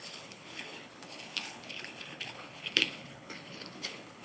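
A person biting into and chewing a hot chicken sandwich stuffed with crinkle-cut fries: irregular crunches and crackles, the loudest about three seconds in.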